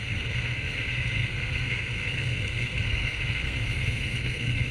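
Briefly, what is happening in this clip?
BMW R1200GS flat-twin motorcycle riding on the open road.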